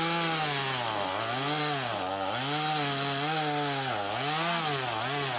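Gas chainsaw cutting wood under load. Its engine pitch repeatedly dips and recovers as the chain bites and eases, with the dips coming quicker near the end.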